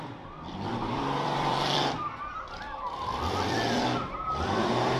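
Rough-truck racing engine revving over the course, its pitch rising and falling with the throttle, with a rising rev about four seconds in.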